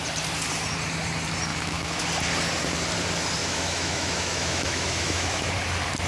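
River water running over a stony bed, with scattered light clicks and splashes as a wet dog steps through the shallows and onto the bank, over a steady low hum.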